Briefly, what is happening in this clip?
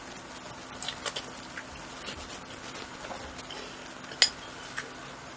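Metal spoon clinking and scraping against a glass bowl of food: scattered light clicks.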